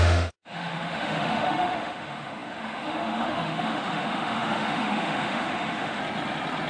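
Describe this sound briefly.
Off-road vehicles' engines running in mud.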